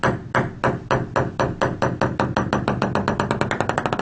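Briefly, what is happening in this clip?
A table tennis ball bouncing to rest on a hard surface.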